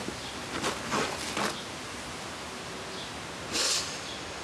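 A person's short sharp sniff about three and a half seconds in, over a steady background hiss, with a few soft rustles a second or two earlier.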